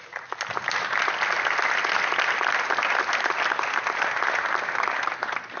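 Audience applauding with dense hand claps. The applause builds over the first second and tapers off near the end.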